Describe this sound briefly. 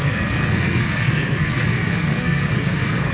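Steady low mechanical hum, engine-like, with a faint hiss above it and a few faint clicks.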